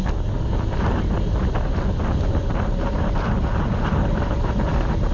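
Wind buffeting the microphone of a camera on a road bicycle riding at speed: a loud, steady low rumble with a few light clicks through it.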